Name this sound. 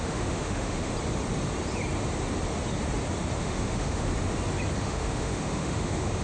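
ambience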